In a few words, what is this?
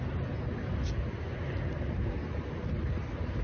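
wind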